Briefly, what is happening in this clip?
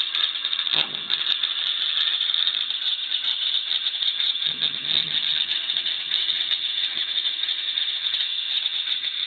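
Oxy-fuel cutting torch on a track-mounted automatic cutting machine, giving a steady high hiss as it cuts through steel plate.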